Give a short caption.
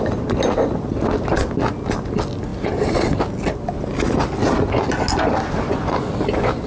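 Close-up chewing and crunching of a big mouthful of ssam: grilled pork belly, pen shell adductor and aged kimchi wrapped in a leaf. Wet crunches and mouth clicks come at irregular intervals.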